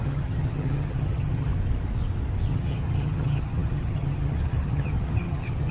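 A bird chirping: a few faint short calls partway through, then a quick run of about seven short falling chirps, roughly four a second, near the end, over a steady low rumble.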